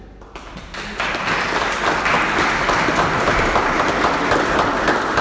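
Small congregation applauding, hand claps starting about half a second in and quickly building to a steady, loud round of applause.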